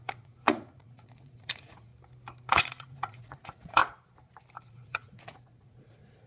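Distributor being twisted by hand and worked down into its bore in an Oldsmobile engine block, as it is turned until its gear drops into mesh: a series of irregular clicks and knocks, the two loudest about two and a half and three and a half seconds in.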